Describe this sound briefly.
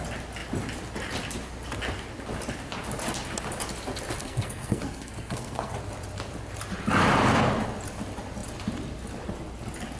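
Horse's hooves walking on the sand footing of an indoor arena, soft irregular footfalls.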